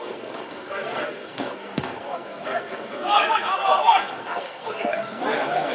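Voices calling and shouting across a rugby pitch during play, loudest in a burst of raised calls around the middle, over a background of outdoor chatter.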